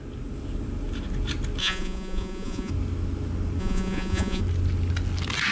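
Light clicks and rubbing as a grommet setting tool is placed over a brass grommet on mesh shade fabric, then one sharp claw-hammer strike on the setting tool near the end, curling the grommet over.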